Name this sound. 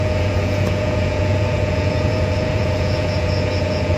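background noise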